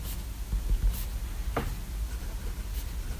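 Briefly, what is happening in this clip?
Pilot Custom 823 fountain pen with a medium nib writing on 90 gsm Rhodia paper: a soft scratching of the nib across the page with scattered light ticks as strokes begin and end.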